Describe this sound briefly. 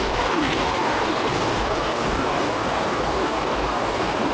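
Shallow freestone river running over stones in a riffle: a steady rush of water.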